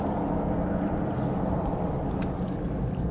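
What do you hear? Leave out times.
Steady low rumble of wind on the microphone and harbour water washing against the rocks.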